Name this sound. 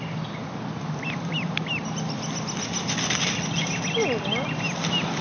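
duckling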